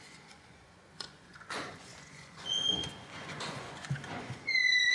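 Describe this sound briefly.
A pick tool scraping and prying at the plastic housing of a portable Bluetooth speaker and the parts being handled: scattered clicks, scrapes and knocks.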